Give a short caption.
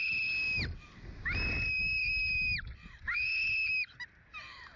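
A girl screaming over and over on a SlingShot reverse-bungee ride.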